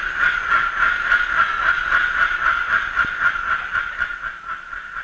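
Rainforest insects droning steadily with a fast, even pulse, easing off a little near the end.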